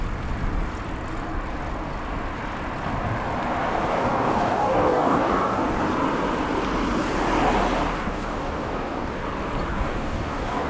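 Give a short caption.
Road traffic.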